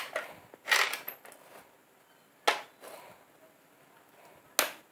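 A plastic pencil box being handled and turned over, giving four sharp clicks and knocks spread across a few seconds.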